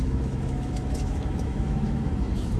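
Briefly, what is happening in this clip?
Car driving: a steady low engine and road rumble.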